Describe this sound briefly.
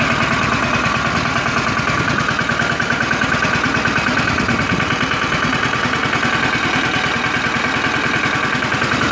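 Farm tractor's diesel engine running steadily while driving, its rapid even firing pulses heard close up from the driver's seat.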